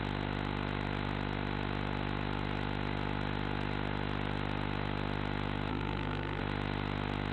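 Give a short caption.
FPV racing quadcopter's brushless motors heard through the onboard camera: a steady hum while the quad sits on the ground.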